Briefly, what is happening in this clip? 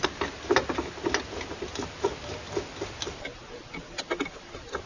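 Light metallic clicks and taps of aluminium parts and small screws being handled and driven with a hex key, as a flat aluminium plate is screwed onto an aluminium angle bracket.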